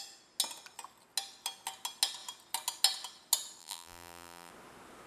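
Long metal spoon stirring liquid in a glass measuring jug, clinking against the glass wall in a quick, uneven run of about four clinks a second, each one ringing briefly. The clinking stops about three and a half seconds in.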